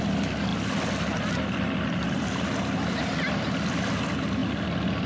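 The Thunderbird's twin Allison V12 aircraft engines running at low speed, a steady low, pulsing exhaust note, with water washing along the hull.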